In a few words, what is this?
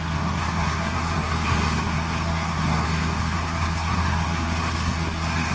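diesel engine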